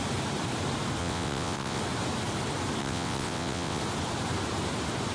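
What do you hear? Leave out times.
Rhine Falls' roar: a dense, steady rush of falling water that breaks off and resumes abruptly a few times.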